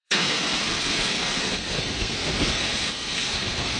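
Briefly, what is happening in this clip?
Typhoon wind and heavy rain: a steady, dense rush of noise.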